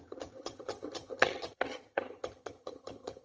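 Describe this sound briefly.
Chef's knife cutting raw carrot on a plastic cutting board.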